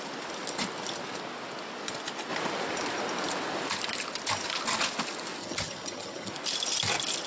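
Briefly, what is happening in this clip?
Ice-climbing gear clinking and jingling: metal carabiners and ice screws on a harness rattling against each other, with sharp irregular ticks from ice axe picks and crampon points striking the ice. The jingling comes in small flurries.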